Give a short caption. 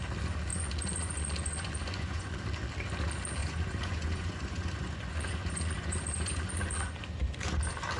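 Small electric motor of a battery-powered spinning butterfly cat toy running with a faint low hum, with irregular light clicks and ticks as its wand turns and the butterfly brushes the cat's neck.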